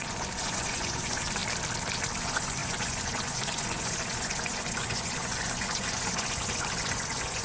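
Tuna fish curry simmering in a black wok on the stove, a steady hiss with small scattered pops and crackles from the bubbling oily gravy.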